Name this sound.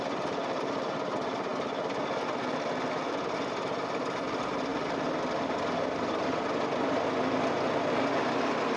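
chaff cutter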